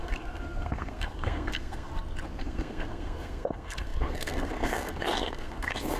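Close-miked biting and chewing of a dessert ball coated in sliced almonds, with many small sharp crackles and mouth sounds; the crunching is densest in the second half.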